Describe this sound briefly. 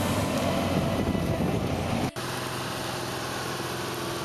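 Tractor engine running under load while the disc harrow it tows works through the stubble.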